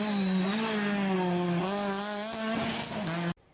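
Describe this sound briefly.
Rally car engine running at high revs, its pitch rising and falling with the throttle and gear changes as it brakes and accelerates through a corner.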